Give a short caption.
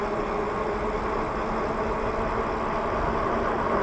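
Electric bike riding along at a steady pace: continuous wind and tyre noise on pavement, with a steady hum from the bike's drive running underneath.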